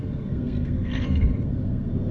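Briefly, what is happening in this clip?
Pickup truck's diesel engine idling with a low, steady rumble, heard from inside the cab.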